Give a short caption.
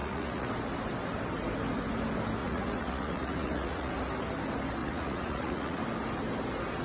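Steady hiss and hum of a PET bottle recycling line's machinery running: motors, blowers and washing equipment, with a low hum that shifts slightly now and then.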